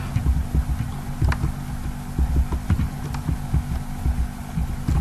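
Computer keyboard typing and mouse clicking heard through a desk microphone: irregular soft thumps with a few sharper clicks, over a steady low hum.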